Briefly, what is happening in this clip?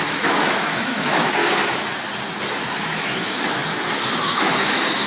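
Radio-controlled 2WD short-course trucks racing on a dirt track. Their motors whine, rising and falling with the throttle, over the rush of tyres on dirt.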